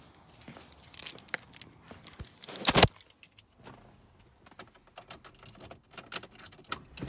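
Car keys jangling amid clicks and handling noises, with a loud knock about two and a half seconds in. Near the end the BMW E38 is started and its engine runs up and settles.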